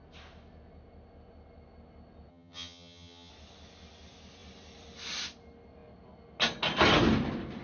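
Diesel freight locomotive running slowly with a steady low engine hum, broken by short hisses of air about 2.5 and 5.5 seconds in. About 6.5 seconds in comes a louder burst of air hiss and rumble that lasts over a second.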